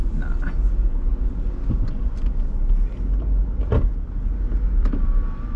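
Ford Edge cabin noise while driving slowly: a steady low rumble from the engine and tyres, with a sharp click about three and a half seconds in.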